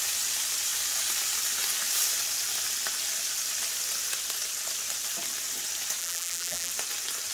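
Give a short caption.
Bacon and sliced onions sizzling in their grease on a Blackstone 22-inch tabletop griddle over medium heat, a steady hiss.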